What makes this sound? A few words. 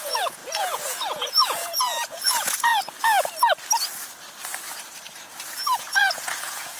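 puppy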